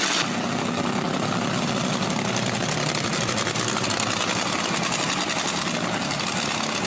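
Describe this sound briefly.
Top Fuel dragster's supercharged nitromethane-burning V8 running at a steady idle, a loud, unchanging drone with no revving.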